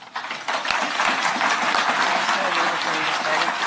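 Audience applauding, the clapping starting a moment in and carrying on steadily.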